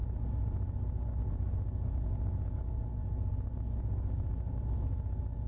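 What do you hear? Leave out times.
Railway snow plow's heavy engine running steadily under load as it plows snow off the track.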